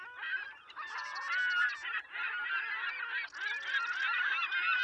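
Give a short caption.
A flock of gulls calling.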